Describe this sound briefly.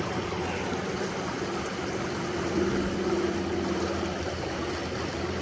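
Small shallow creek flowing and rippling around the wader's legs, an even steady water rush.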